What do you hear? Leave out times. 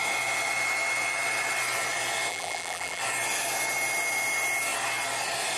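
Hand-held electric air blower running steadily, a rush of air with a high whine, blowing wet acrylic paint down across a panel in a Dutch pour.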